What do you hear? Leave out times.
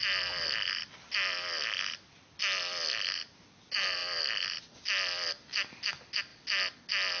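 Imitation fart noises for a doll: about ten buzzy, pitched farts, each sliding down in pitch.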